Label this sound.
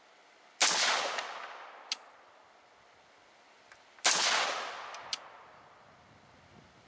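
rifle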